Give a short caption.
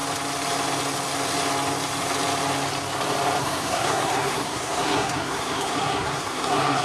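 Chili coarse-crushing machine running steadily: a constant motor hum under the noisy rush of dried chili being crushed and falling from the steel discharge chute.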